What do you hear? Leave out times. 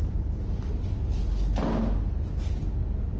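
Flaps of a large cardboard carton being pulled open and folded back.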